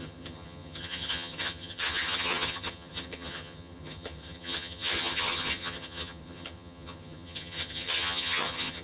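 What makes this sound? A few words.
card wrapper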